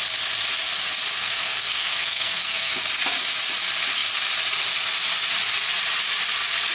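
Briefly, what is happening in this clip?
Sliced green chillies and aromatics sizzling in hot oil in a wok, a steady frying hiss. A metal spatula stirs them, scraping and knocking against the wok now and then.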